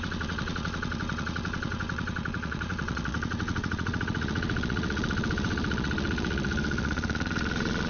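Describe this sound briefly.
Pasquali walking tractor's single-cylinder engine running steadily with its rotary tiller, working the soil.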